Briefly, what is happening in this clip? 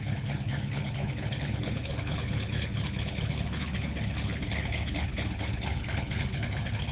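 1957 Chevrolet pickup truck's engine idling steadily, heard through its twin exhaust pipes during a run test.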